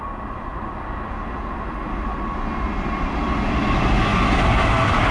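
Red regional multiple-unit train approaching along the track, its running noise and wheel-on-rail rumble growing steadily louder until it is close by near the end.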